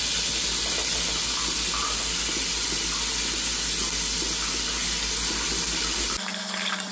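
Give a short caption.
Oil sizzling steadily in a deep metal pot as shredded boiled chicken is added to sautéing garlic and onion.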